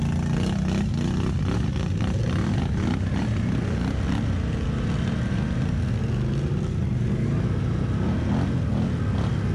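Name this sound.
ATV engine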